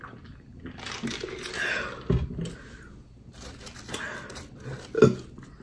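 Close-mic eating sounds: drinking from a bottle and a breathy exhale, ending in a sharp thud about two seconds in as the bottle is set down. Then crinkle-cut fries are handled on the plate, with a sharp knock about five seconds in.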